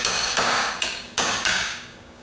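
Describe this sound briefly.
Ball-peen hammer tapping a steel rust-repair plate against a Jeep YJ's rear frame rail.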